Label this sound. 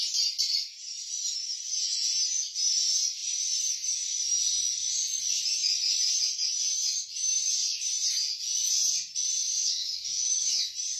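swiftlet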